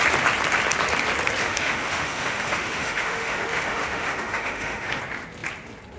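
Audience applauding, loudest at the start and slowly dying away, with a few last separate claps near the end.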